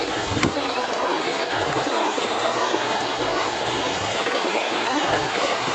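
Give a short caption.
Shallow river water rushing steadily over stones, a continuous even rush.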